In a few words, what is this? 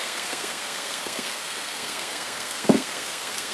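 forest ambience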